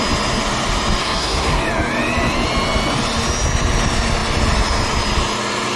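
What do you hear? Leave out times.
VEVOR magnetic drill's electric motor switched on and running with a steady high whine as a 50 mm carbide-tipped annular cutter bores into half-inch mild steel.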